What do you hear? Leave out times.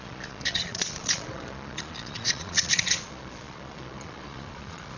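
Small cutting pliers biting and cracking off pieces of a thin spiral seashell.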